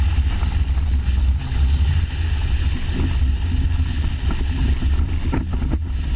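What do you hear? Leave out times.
Wind buffeting the microphone hard over the steady drone of an ultralight trike's engine in motion.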